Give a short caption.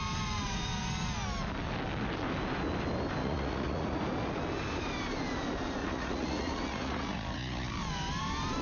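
FPV racing drone's propellers whining, the pitch rising and falling constantly with throttle, over a steady rush of wind and dirt bike engines running.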